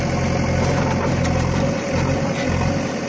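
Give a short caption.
JCB 3DX backhoe loader's diesel engine running under the working load of the backhoe arm, its loudness rising and easing as the bucket digs into the soil.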